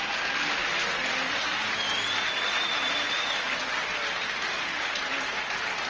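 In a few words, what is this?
applause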